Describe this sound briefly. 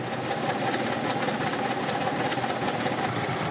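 Noodle-shaping machine running.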